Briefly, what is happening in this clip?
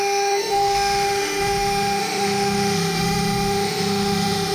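High-speed CNC spindle turning a 4 mm two-flute ball end mill at 24,000 rpm, taking a light parallel finishing pass in an aluminium block: a steady high-pitched whine.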